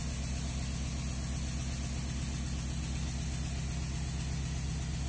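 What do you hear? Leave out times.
Nissan 200SX engine running with a misfire: it idles.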